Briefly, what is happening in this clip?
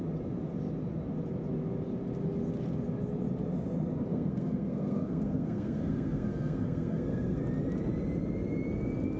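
Airbus A320 jet engines heard from inside the cabin, spooling up to takeoff thrust.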